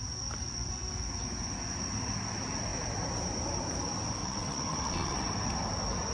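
Night insects, crickets or similar, calling in one continuous high-pitched trill. A soft rushing noise swells in the middle and fades again.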